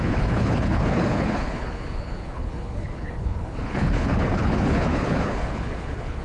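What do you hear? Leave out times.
Small waves breaking on a sandy beach.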